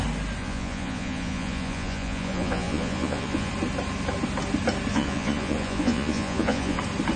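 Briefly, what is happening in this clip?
2013 JCB JS160LC tracked excavator's diesel engine running steadily.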